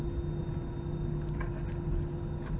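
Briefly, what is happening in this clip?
Steady airliner cabin noise while taxiing after landing: a low rumble from the engines at idle, with several steady hums.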